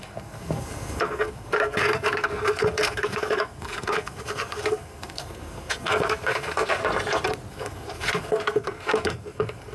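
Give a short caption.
Hard plastic vacuum-cleaner housing parts knocking, clicking and scraping against each other as they are handled and fitted back together. The taps come irregularly and often, some of them sharper and louder.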